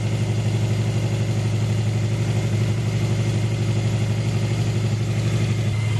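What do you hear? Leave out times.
Subaru EJ20 turbocharged flat-four engine idling steadily while it warms up, just after a fresh O2 sensor was fitted.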